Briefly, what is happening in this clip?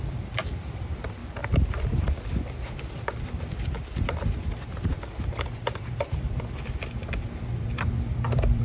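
Scattered light clicks and taps of a hand screwdriver turning small Torx screws into a plastic tool housing, with the housing being handled.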